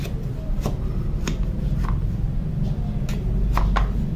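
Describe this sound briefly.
Flat steel spatula cutting a warm, soft gulpapdi slab into pieces in a steel plate: irregular light scraping clicks as the blade edge meets the plate bottom.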